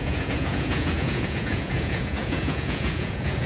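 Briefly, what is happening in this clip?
CSX freight cars, including tank cars, hoppers and boxcars, rolling past at close range with a steady clatter of steel wheels on the rails.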